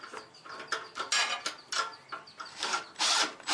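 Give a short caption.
Handling of steel parts and fasteners: clicks and knocks.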